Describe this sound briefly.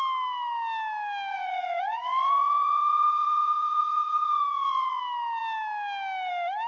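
Police siren wailing: its pitch climbs quickly, holds.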